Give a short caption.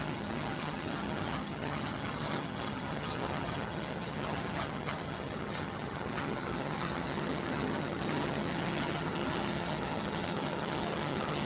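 Train rolling past on the rails, its wheels squealing and clattering over the track, steady throughout.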